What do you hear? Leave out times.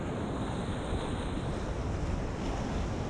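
Whitewater river rapids rushing loudly and steadily around a kayak running through them.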